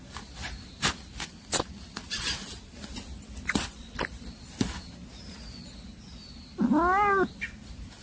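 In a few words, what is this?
cat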